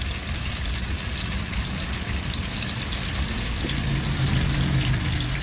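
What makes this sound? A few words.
background noise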